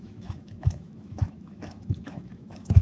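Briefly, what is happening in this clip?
A dog chewing and mouthing bread on a countertop: irregular wet clicks and smacks with a few soft low knocks.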